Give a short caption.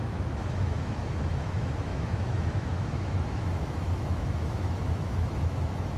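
Steady rush of a swollen river pouring over an overflowing dam and through rocky rapids, with a deep rumble underneath.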